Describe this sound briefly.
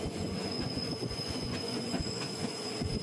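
Rhaetian Railway Bernina line train running through tight curves, its wheels squealing in a steady high tone over the continuous running noise of the cars on the track.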